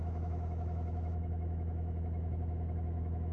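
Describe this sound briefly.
An abra's inboard diesel engine running steadily under way: a loud, unchanging low drone with a steady hum above it.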